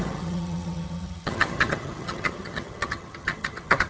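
Typing on a computer keyboard: an irregular run of about a dozen key clicks. Before it, a low steady hum cuts off suddenly about one and a half seconds in.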